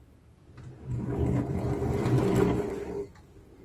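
1/50-scale diecast Scania truck and multi-axle trailer rolled by hand across a wooden tabletop: a faint, steady rolling rumble of its many small wheels, lasting about two seconds and stopping a little after the middle.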